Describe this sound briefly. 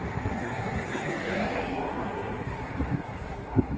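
A car passing close by on the road.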